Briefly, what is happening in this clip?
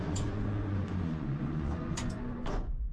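Porsche 992 GT3 Cup race car powering up on ignition, with no engine start.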